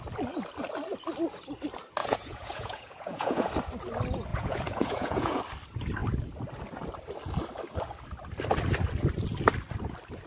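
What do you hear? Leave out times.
Shallow water sloshing and splashing in irregular bursts as bare feet wade through the mud and water of a flooded rice paddy, brushing through the rice plants.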